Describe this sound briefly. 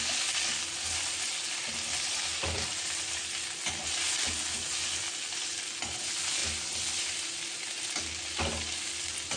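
Steamed masoor dal fritters sizzling as they fry in hot oil with cumin in a metal kadhai.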